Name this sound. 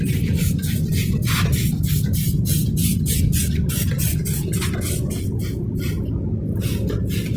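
spray bottle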